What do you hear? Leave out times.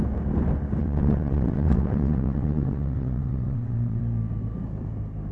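Motorcycle engine running steadily while riding, mixed with wind noise on the microphone.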